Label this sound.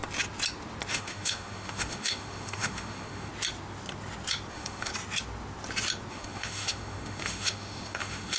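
pocketknife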